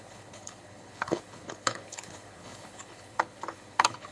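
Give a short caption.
Close-up mukbang eating sounds: short wet mouth smacks and chewing.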